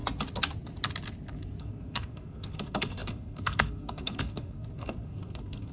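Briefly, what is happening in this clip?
Typing on a computer keyboard: many quick, irregular keystrokes over a low background hum.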